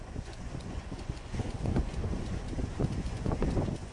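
Wind buffeting the microphone over the rush of sea past a sailing yacht's hull, with a few low thumps about two, three and three and a half seconds in.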